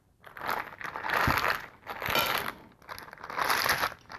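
Plastic cooking bag crinkling as it is cut and peeled off a cooked chicken breast with a knife, in four short bursts with a sharp click about two seconds in.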